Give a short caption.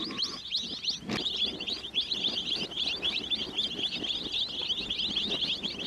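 A crowd of baby chicks peeping all at once, a dense, unbroken chorus of high peeps. A few short knocks sound through it.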